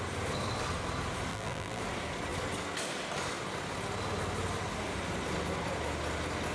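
Old farm tractor's engine running steadily at low revs, with one sharp clank about halfway through.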